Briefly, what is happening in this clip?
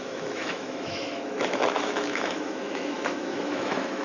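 Handling noise from a hand-held phone camera being carried and moved.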